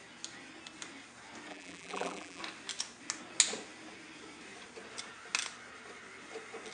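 Scattered sharp clicks and taps of metal parts as an MCP brake caliper, its brake pads and a screwdriver are handled on a workbench, with a short scrape about two seconds in; the loudest click comes about halfway through.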